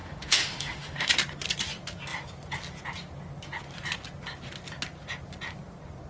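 Norfolk Terrier pawing and knocking at the door of its wire pen, a series of short sharp taps and rattles, two louder ones in the first second and a half, then fainter ones about three a second: the dog is demanding to be let out.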